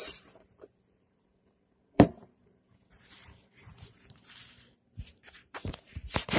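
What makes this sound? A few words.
faucet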